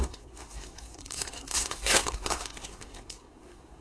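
Trading-card pack wrapper crinkling and tearing as a pack is opened and the cards are handled, with a sharp click just after the start and the loudest rustling about two seconds in.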